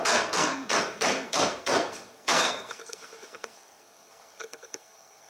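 Hammering: eight sharp blows, about three a second, each ringing briefly, the last after a slightly longer gap. A few faint light taps follow about two seconds later.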